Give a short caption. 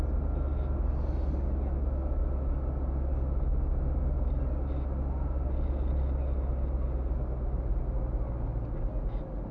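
Steady road and engine noise inside a moving car's cabin: a continuous low rumble of tyres and engine.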